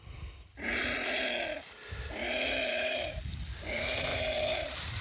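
Giant anteater pup crying out three times, each a long cry of steady pitch lasting a little over a second: the call of a pup separated from its mother.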